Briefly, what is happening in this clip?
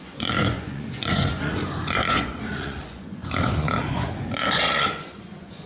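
A pen of young pigs calling.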